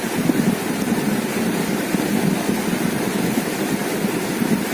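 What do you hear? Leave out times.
Steady low rumbling background noise with no speech.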